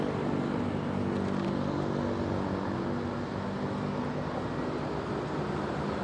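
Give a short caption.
A motor vehicle running steadily: a constant rush of engine and road noise with a low, even engine hum.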